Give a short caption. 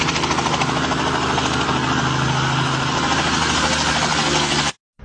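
Robinson-type light helicopter running close by, its two-bladed main rotor chopping rapidly over a steady engine hum.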